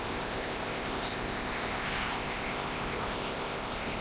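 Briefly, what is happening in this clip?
Garden hose spray nozzle spraying water onto a car wheel and tire, a steady hiss of water, rinsing off diluted Simple Green cleaner.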